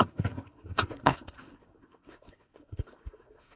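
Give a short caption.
Hands and pliers working on a blender's motor base: irregular clicks, knocks and scraping of plastic and metal as the plastic drive coupling is worked off the motor shaft.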